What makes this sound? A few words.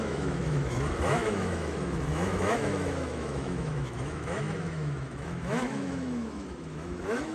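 snowmobile engine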